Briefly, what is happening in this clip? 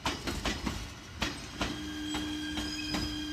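JR East E129 series two-car electric train rolling slowly past, its wheels clicking and knocking over rail joints.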